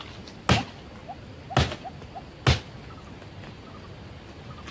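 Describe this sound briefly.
Machete blade chopping into the lower fronds of a young oil palm during pruning: a dozen or so sharp chops, irregularly spaced.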